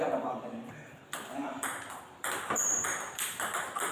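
Table tennis rally: a ping-pong ball clicking sharply off the paddles and the table, about two hits a second from about a second in.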